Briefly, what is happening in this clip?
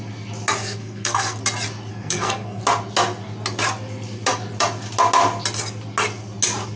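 Metal spatula scraping and clinking against a kadai as a watery onion-tomato masala is stirred, in many irregular strokes over a steady low hum.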